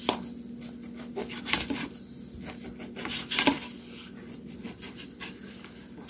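Fork tapping and scraping on a plate, a few light clicks, the loudest about three and a half seconds in, over a faint steady hum.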